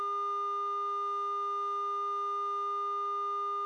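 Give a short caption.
Simulated 555-timer square-wave tone sent to the metal-detector circuit's speaker: one steady, buzzy note at a fixed pitch, the circuit's baseline sound with no metal near the coil.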